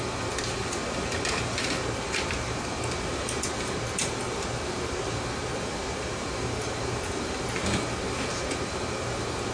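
Small clicks and light scrapes of a small screwdriver and fingers working on a cassette-deck tape mechanism of plastic and metal parts while a drive belt is fitted. There are several clicks in the first half and one more about seven and a half seconds in, over a steady low hum.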